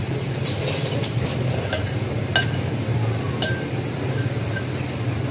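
Metal spoons clinking sharply against ceramic soup bowls a few times, the loudest about two and a half and three and a half seconds in, while noodles are slurped and eaten.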